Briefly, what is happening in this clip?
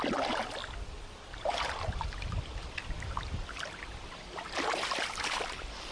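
Hooked fish splashing at the water's surface in several short bursts as it is reeled toward the bank.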